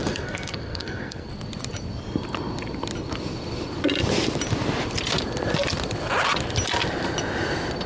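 Handling noises as a just-landed crucian carp is taken in hand: short rustling scrapes and sharp clicks, bunched between about three and a half and seven seconds in, with a few faint clicks at the start.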